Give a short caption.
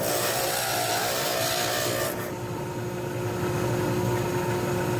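Wood lathe spinning a pen blank while a hand-held turning tool cuts it, giving an uneven hissing cutting noise in strokes over the machine's steady hum.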